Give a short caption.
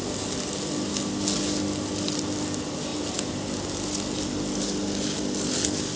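Woven polypropylene sacks rustling and crinkling as they are handled, flipped and stacked.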